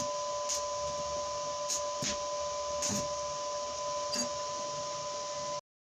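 Electric arc from stick (electrode) welding: a steady hiss with sharp crackles and pops every second or so, over a steady two-note whine. It cuts off abruptly about a second before the end.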